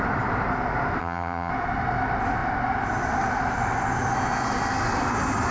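Kawasaki Nippon Sharyo C751B metro train heard from inside the car while running through a tunnel: a steady rumble and rail noise that grows slightly louder. A faint high whine comes in about halfway.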